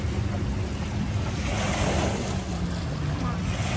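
Wind buffeting the microphone outdoors, an even rushing noise, with a low steady hum underneath that dips slightly in pitch about three seconds in.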